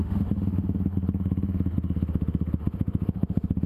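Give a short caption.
85cc two-stroke dirt bike engine running under changing throttle, its pitch stepping up and down several times.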